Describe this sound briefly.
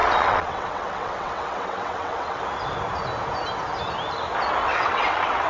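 Outdoor woodland ambience.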